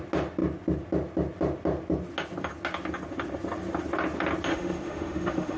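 Pestle pounding black peppercorns and green cardamom pods in a small mortar to a coarse crush. A steady run of sharp strikes, about four a second, lasts about three seconds, then gives way to lighter, uneven taps.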